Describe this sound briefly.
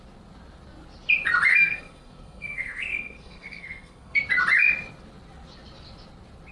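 White-eared bulbul singing.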